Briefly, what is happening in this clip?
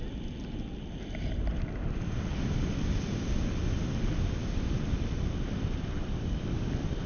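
Wind rushing over the camera microphone of a tandem paraglider in flight.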